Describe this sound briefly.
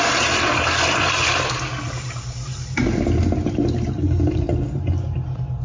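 Toilet flushing.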